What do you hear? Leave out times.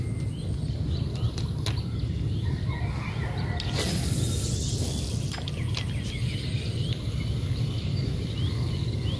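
Scattered bird calls over a steady low rumble.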